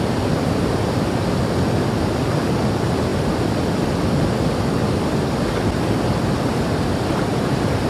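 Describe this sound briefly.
Steady, loud rush of a small waterfall pouring over rocks into a river pool, unbroken throughout.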